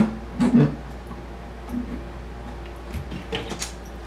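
Short knocks and clicks of metal parts being handled as the spark-gap adjuster on an old high-frequency coil is set, two in the first second and a few sharp clicks near the end.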